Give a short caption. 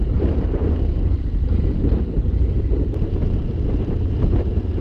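Wind buffeting the microphone over a Yamaha MT-01 motorcycle's V-twin engine running at a steady road speed.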